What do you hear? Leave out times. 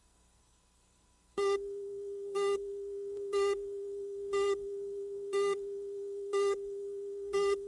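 Broadcast tape leader.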